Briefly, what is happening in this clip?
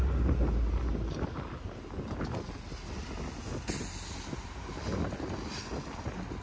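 A heavy diesel vehicle's engine rumbling, swelling and easing repeatedly as it works, with a reversing alarm beeping in short runs of three or four beeps.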